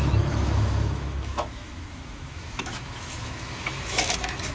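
A vehicle's low engine rumble from the street fades away over the first second and a half. After that it is quiet apart from a few small clicks and taps near the end, as small objects are handled.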